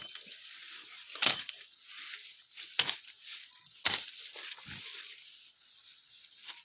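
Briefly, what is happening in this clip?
Machete chopping the tassels off maize plants.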